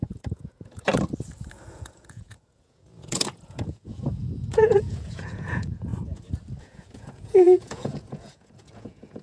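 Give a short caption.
Irregular knocks and clatter of fishing gear being handled in a small wooden boat, with low rumbling gusts of wind on the microphone.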